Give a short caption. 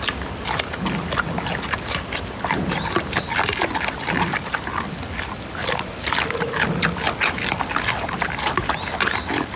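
Giant pandas crunching and chewing raw carrots.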